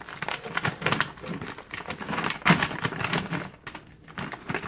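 Plastic resealable zipper of a frozen-shrimp bag being pulled apart by hand, a quick run of small clicks and plastic crinkling in spurts; the seal is tight.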